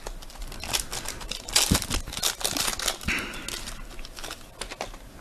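Foil wrappers of Panini Contenders baseball card packs crinkling and tearing as they are ripped open: a run of crackles and short rips.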